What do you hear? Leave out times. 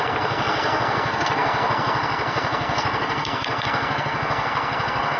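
Small side-by-side's single-cylinder four-stroke engine idling with an even, steady low putter.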